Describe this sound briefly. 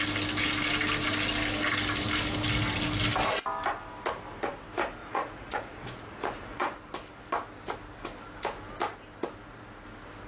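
Fish frying in oil in a wok.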